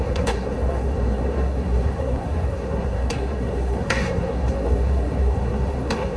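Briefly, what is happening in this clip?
Sweet potato balls deep-frying in oil with a steady sizzle, over a faint steady hum.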